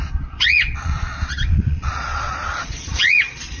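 Cockatiel giving two short chirps, each rising then falling in pitch, about two and a half seconds apart, over faint rustling.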